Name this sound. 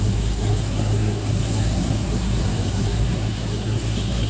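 rumble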